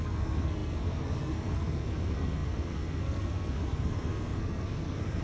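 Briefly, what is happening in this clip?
Low, steady rumble of a car driving, heard from inside the cabin.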